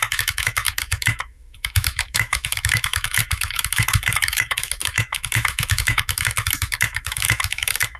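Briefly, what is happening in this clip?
Fast typing on mechanical keyboards fitted with MAXKEY Miami Nights SA-profile double-shot ABS keycaps. It starts on factory-lubed linear Gateron Red switches.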